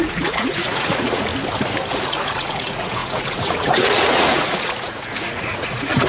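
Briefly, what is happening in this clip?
African elephants drinking in shallow water, with water splashing and dribbling from their trunks.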